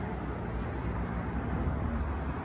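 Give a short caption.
Road traffic on a city street: vehicle engines and tyres running past with a low rumble.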